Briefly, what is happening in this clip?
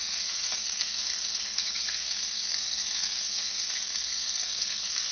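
Steak frying in a pan, sizzling with a steady hiss.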